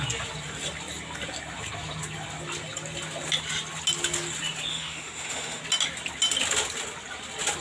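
Metal spoons clinking and scraping against plates during a meal, with a few sharp clinks in the second half, over a low steady hum.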